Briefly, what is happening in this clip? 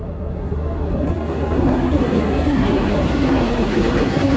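A passenger train passing at close range.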